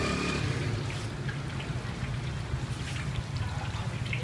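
Strips of dough frying in hot oil in a wok: a steady sizzle with scattered small pops and crackles, over a steady low hum.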